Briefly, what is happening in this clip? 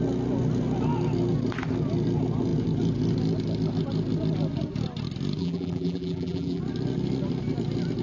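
Portable fire pump's engine running loud and steady.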